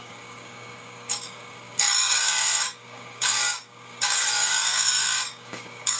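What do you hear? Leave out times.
Electric saw-chain grinder's motor running with a steady hum.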